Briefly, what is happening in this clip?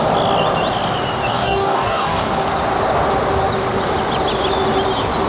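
Small songbirds chirping.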